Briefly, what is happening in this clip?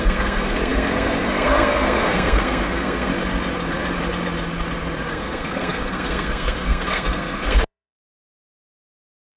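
Kawasaki KX250F four-stroke single-cylinder dirt bike engine heard close from an on-board camera, revving up and down with the throttle while riding, with wind buffeting on the microphone and short knocks from bumps in the trail.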